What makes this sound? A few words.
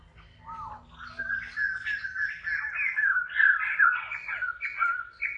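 animal call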